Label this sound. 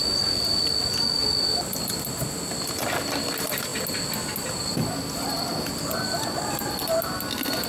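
insect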